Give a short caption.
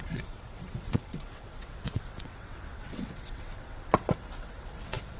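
Split birch firewood being unloaded by hand from a trailer and thrown onto a woodpile.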